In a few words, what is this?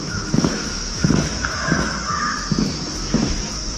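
footsteps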